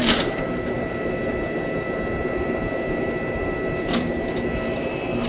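Hydraulic pump of a 40-ton forging press running with a steady whine as the ram squeezes a hot steel bar, with a few sharp clicks and knocks from the dies and work. A straining note in the pump is the cue to stop the stroke.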